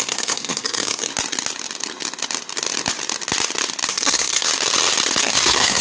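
Ground-fountain firework spraying sparks, with a steady run of sharp crackles. About four and a half seconds in it gets louder and turns into a dense, rushing hiss full of crackling.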